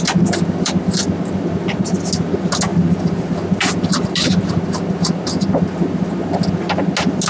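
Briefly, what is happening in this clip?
Screwdriver turning screws in a projector's metal chassis: irregular small sharp clicks and ticks over a steady low hum.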